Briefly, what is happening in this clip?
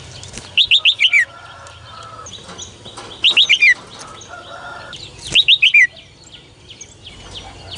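Red-whiskered bulbul calling.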